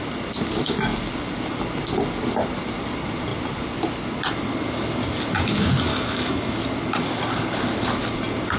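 Wire whisk clicking lightly against a glass mixing bowl as it stirs a thick chocolate ice cream mixture: about ten faint, irregular clicks over a quiet background.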